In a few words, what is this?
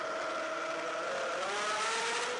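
drone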